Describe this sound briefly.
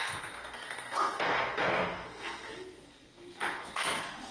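Ping-pong ball hit back and forth in a rally: sharp clicks of the ball on the paddles and bouncing on the table. About eight hits come in quick, uneven succession, each with a short echo off the concrete walls.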